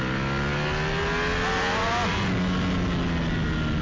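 Ducati Panigale V4S's 1103 cc V4 engine under hard acceleration, rising in pitch for about two seconds, dropping back sharply, then pulling up again.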